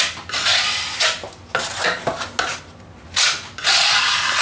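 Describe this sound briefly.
Steel putty knife scraping in repeated strokes, spreading and scraping joint compound over a repaired paper-tape joint on a plasterboard ceiling, and loading compound off the plasterer's board.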